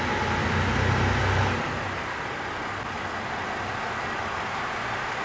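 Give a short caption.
JR Shikoku 2700 series diesel train pulling out, its underfloor diesel engines running under power as the cars roll past, the rumble growing louder.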